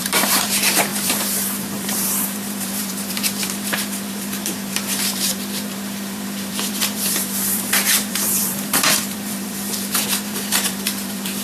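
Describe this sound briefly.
Origami paper being folded and creased by hand: faint, irregular rustles and crinkles.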